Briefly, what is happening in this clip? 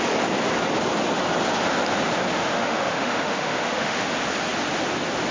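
Ocean surf breaking and washing up a sandy beach: a continuous rushing hiss that swells and eases a few times.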